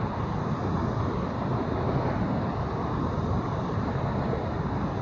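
Steady rush of turbulent water churning out below a weir's sluice gate.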